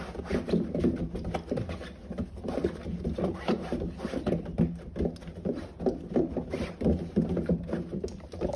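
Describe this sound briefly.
A wet dog scrabbling and rubbing about on a raised dog bed and a towel: a busy run of quick scuffs, taps and rustles from paws, claws and fabric.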